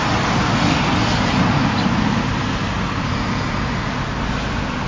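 2013 Lexus GS350's 3.5-litre V6 idling, a steady low hum.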